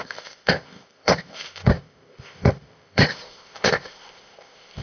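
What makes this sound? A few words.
hand tool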